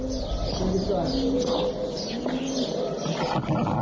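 Small birds chirping in quick, repeated, high falling notes, several a second, with lower dove cooing beneath.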